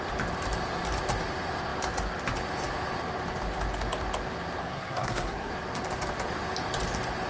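Typing on a computer keyboard: scattered, irregular keystrokes with pauses between them, over a faint steady hiss.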